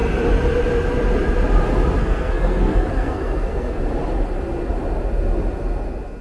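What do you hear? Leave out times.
Seoul subway electric train running, with a heavy rumble under a motor whine that slowly falls in pitch as the train slows.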